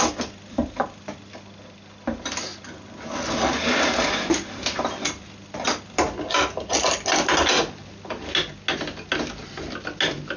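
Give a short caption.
Steel bar clamps with screw handles being set and tightened across wooden strips on a workbench: irregular metallic clicks, clatters and knocks of metal and wood.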